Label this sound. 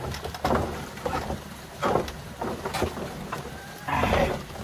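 bamboo furniture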